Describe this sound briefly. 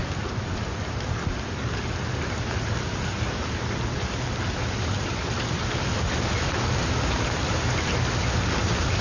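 Heavy rain falling on papaya leaves: a dense, even hiss with scattered sharper drop ticks.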